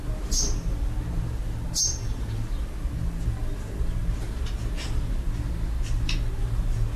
Hausrotschwanz nistet in der Isländische Straße
Der Hausrotschwanz nistet in Mauernischen und sogar auf Balkonen. Sein Ruf klingt rauh und abgehackt: Mancheiner hört ein Hik Tek Tek heraus.